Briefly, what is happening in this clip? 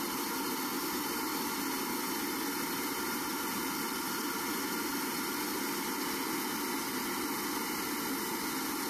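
Cylinder head flow bench running at a steady draw, its motors pulling air through an intake manifold runner: a loud, even rush of air over a steady motor hum.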